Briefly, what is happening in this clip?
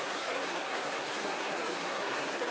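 Cotton gin machinery running steadily: a continuous loud mechanical clatter with a hum underneath as raw cotton passes over the rollers and the seed is separated from the lint.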